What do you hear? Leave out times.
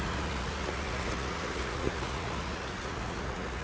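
Toyota four-wheel-drive vehicle driving slowly over a rough gravel mountain track, heard from inside the cabin: a steady low engine and road drone with occasional small knocks and rattles.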